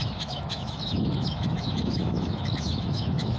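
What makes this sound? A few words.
birds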